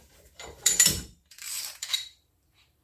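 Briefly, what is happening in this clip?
A two-jaw gear puller being taken off a car's rear wheel hub and handled.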